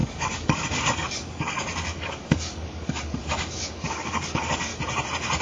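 Pen writing a short phrase on paper: a quick run of faint, scratchy strokes with a few small ticks between them.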